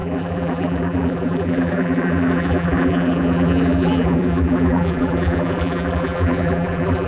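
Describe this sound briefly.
Fire truck engine running steadily under load to drive the pump feeding an aerial ladder's water stream: a constant loud rush.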